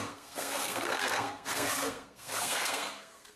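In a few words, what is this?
hand saw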